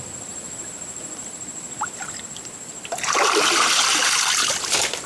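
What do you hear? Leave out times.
Wet, waterlogged earth being worked by hand.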